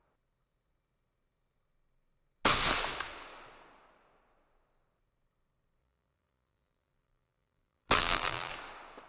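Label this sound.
rifle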